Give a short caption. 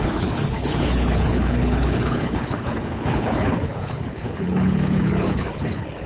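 A vehicle engine running, its low hum rising and falling unevenly, with a few sharp knocks.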